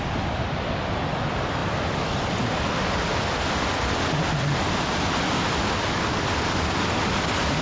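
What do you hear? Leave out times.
Steady rushing of a cascading mountain creek, with a few soft footfalls.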